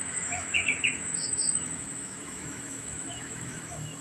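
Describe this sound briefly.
Insects droning steadily on one high whine.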